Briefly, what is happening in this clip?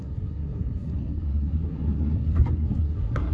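Steady engine and road rumble heard from inside a moving car.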